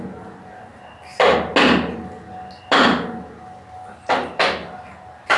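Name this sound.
knock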